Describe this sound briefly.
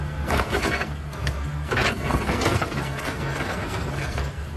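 Tracked hydraulic excavator's diesel engine running steadily while its bucket crushes car bodies, with several sharp crunches and cracks of sheet metal and glass giving way.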